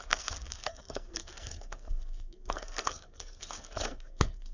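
Foil packs of Panini Prism football cards crinkling and rustling as they are pulled out of their box by hand, with irregular sharp crackles and a tap near the end.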